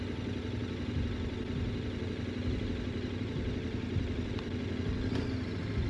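KTM 1190 Adventure's V-twin engine running steadily as the motorcycle rolls slowly along a dirt trail, growing a little louder near the end.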